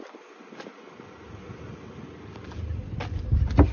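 Wind buffeting the microphone, growing into a low rumble in the second half, with a few sharp knocks and clicks near the end as the cargo-area floor board of a 2016 Kia Sportage is lifted to open the under-floor storage tray.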